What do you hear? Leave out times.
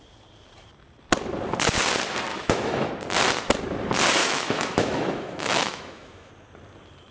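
Fireworks going off in rapid succession.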